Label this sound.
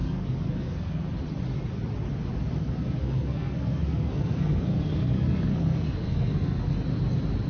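wind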